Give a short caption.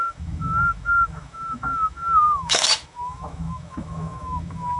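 A person whistling a slow tune, holding notes and gliding between them. Several sharp clicks break in.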